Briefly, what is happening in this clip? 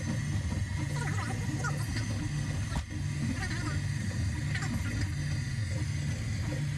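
Steady low rumble of a Russian long-distance passenger train running, heard inside the carriage's small washroom.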